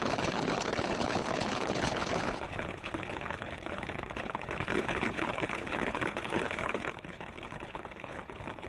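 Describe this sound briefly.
Many paintball markers firing rapidly at once, a dense, continuous rattle of shots, with the level dropping and rising abruptly several times.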